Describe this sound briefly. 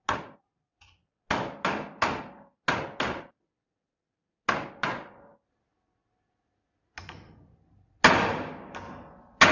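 Hammer blows on a hollow punch, cutting rings out of leather for a stacked leather handle: about a dozen sharp metallic strikes, each with a short ring, some in quick pairs.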